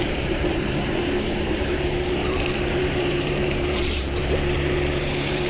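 Spinning reel cranked steadily, its gears whirring close by, as a hooked peacock bass is reeled in.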